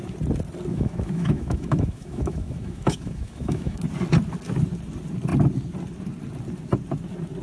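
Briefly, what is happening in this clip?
Reindeer-drawn wooden sleigh moving over packed snow: a steady low rumble from the runners, with scattered sharp clicks and knocks now and then.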